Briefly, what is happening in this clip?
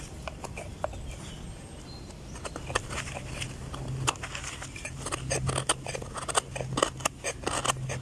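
Knife blade shaving thin curls off a stick of resin-soaked fatwood.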